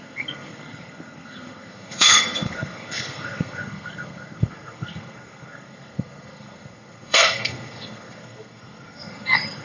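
Baseball bat striking pitched balls in batting practice: two sharp cracks with a brief ring, about five seconds apart. Faint bird calls and outdoor background in between.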